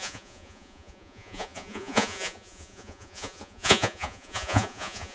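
Cardboard box being opened by hand: a few short knocks and scrapes of the flaps and packaging, the loudest about three and a half and four and a half seconds in.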